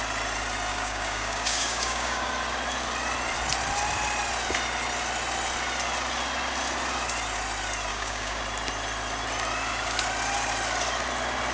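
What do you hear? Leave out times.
Hyundai Galloper 4x4 engine running low and steady, with a whine over it that rises and falls in pitch again and again.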